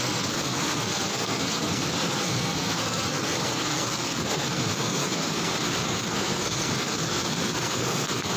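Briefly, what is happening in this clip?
Steady rushing of a nearby waterfall.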